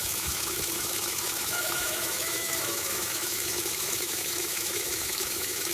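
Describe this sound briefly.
Water from a garden hose nozzle pouring steadily into a plastic bucket of chicken feed, splashing into the soaking grain as the bucket fills.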